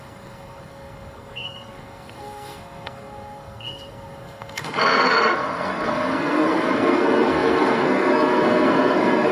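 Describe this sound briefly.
CNC milling machine drilling the case-stud holes in an air-cooled VW engine case.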